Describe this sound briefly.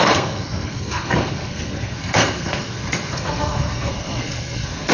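Sharp knocks and clicks of hard plastic scooter fairing panels being handled and pressed into place.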